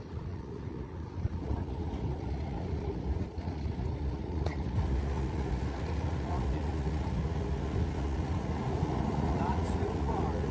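Steady low outdoor background rumble, of the kind nearby road traffic or wind makes, with faint voices in the distance and a single faint click near the middle.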